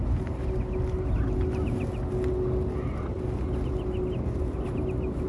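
Muscovy ducklings peeping in short quick runs of chirps, a few runs in a row, over a steady low hum and rumble.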